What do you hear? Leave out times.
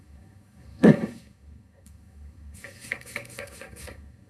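Grooming a small long-haired dog's coat.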